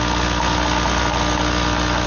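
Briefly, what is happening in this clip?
Saeco Incanto Classic espresso machine's vibratory pump buzzing steadily as it pushes hot water through the tamped coffee in the brew group during extraction.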